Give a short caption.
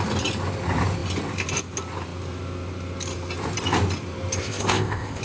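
Komatsu crawler excavator running steadily under load while its hydraulic breaker hammers rock.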